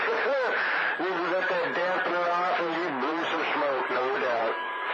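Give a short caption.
Voices received over a CB radio on channel 28 skip, with no words coming through clearly.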